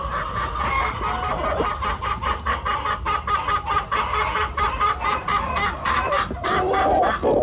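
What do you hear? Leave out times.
Hens clucking in rapid, steady chatter.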